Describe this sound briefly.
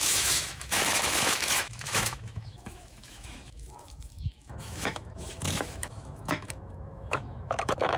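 Food-preparation sounds in quick succession.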